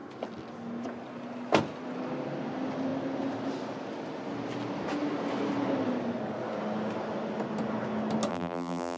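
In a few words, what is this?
car door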